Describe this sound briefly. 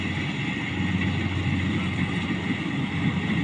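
Rice combine harvester running while harvesting rice: a steady engine hum with a higher rushing noise above it, growing steadily louder as the machine comes closer.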